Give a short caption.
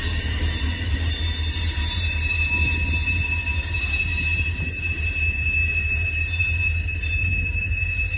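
Freight train crossing an old wooden trestle overhead: a diesel locomotive's low rumble.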